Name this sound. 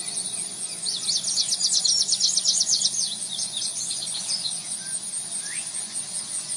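insects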